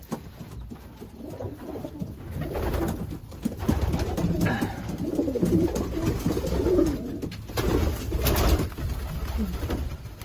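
Homing pigeons cooing in a small wooden loft: repeated low, wavering coos from several birds, overlapping.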